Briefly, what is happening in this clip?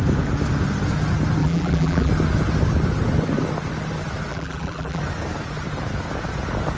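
Motorboat engine running at speed while towing, with wind buffeting the microphone and water rushing in the wake.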